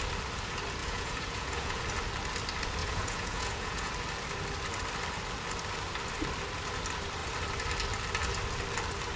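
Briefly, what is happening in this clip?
Steady rainfall, a continuous even hiss with scattered individual drop ticks.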